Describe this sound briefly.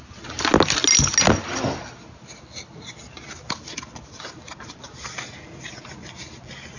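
Handling and rummaging noises: scattered rustles, clicks and clinks.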